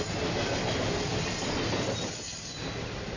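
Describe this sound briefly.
Double-stack intermodal freight cars rolling past close by: a steady, loud rumble and rattle of steel wheels on the rails.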